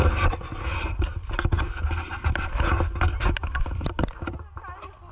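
Scraping with a dense run of clicks and knocks over a steady low rumble, loud from just after the start until about four seconds in.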